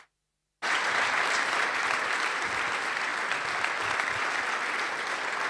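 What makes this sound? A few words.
applause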